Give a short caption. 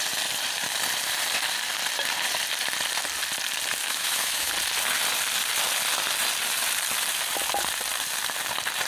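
Small whole fish frying in hot oil in a steel frying pan: a steady sizzle with fine crackling throughout.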